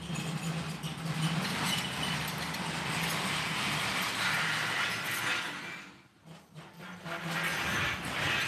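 A motor running loudly and steadily with a low hum, dropping away about six seconds in and starting again a second later.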